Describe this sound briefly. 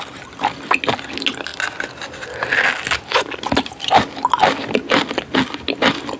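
Close-miked biting and chewing of raw coconut worms (palm weevil larvae) in fish sauce: a dense, continuous run of short mouth clicks and smacks.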